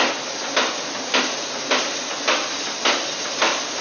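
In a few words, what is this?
sieve shaker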